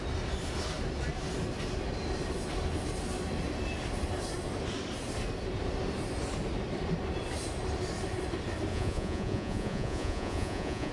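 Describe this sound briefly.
Double-stack container train's cars rolling past steadily: a loud, continuous rush of steel wheels on rail, broken by scattered clicks and knocks.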